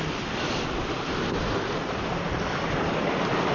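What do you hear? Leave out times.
Ocean surf washing against jetty boulders, with wind buffeting the microphone.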